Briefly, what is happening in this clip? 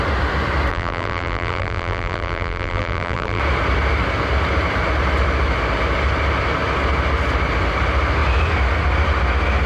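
JR Freight DD51 diesel-hydraulic locomotive with twin V12 engines, running as it hauls a container freight train slowly past.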